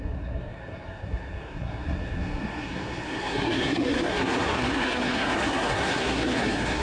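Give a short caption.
A DB Class 612 diesel multiple unit passing on the rails.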